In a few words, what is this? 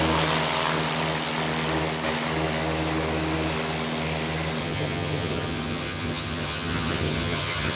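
pressure washer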